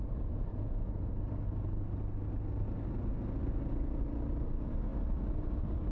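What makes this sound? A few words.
motorcycle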